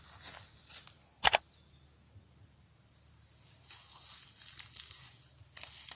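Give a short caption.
Footsteps crunching and rustling through dry leaves and grass in irregular crackles.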